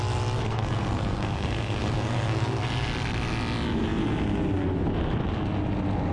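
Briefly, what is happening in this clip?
Racing motorcycle engine at speed, heard close from an onboard camera. Its pitch climbs under acceleration and falls off through shifts and braking, again and again.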